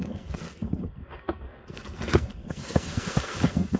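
Fishing gear being rummaged through in search of a fish stringer: irregular clicks, knocks and rustles.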